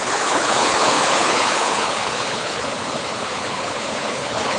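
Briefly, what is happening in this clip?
Heavy ocean surf: a steady roar of breaking waves and churning whitewater.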